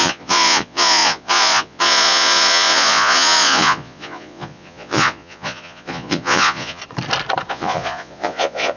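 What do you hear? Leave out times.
Bosch PSR Select cordless screwdriver run in a quick string of short bursts.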